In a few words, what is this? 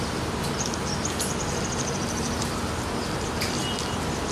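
birds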